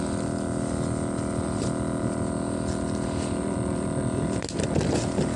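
A steady motor hum made of several steady tones. About four and a half seconds in come a handful of sharp knocks and rustles from a cloth bag holding a freshly caught fish being handled.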